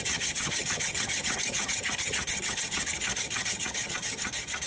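400-grit sandpaper on a small block rubbed back and forth on the flat of a stainless steel cleaver blade, in quick, even scraping strokes about five a second. It is laying down a scratch pattern on the steel to match against the scratches from the sharpening stone.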